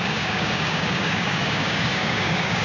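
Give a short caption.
Gleaner S97 combine running steadily while harvesting corn, as a continuous low engine and machinery noise.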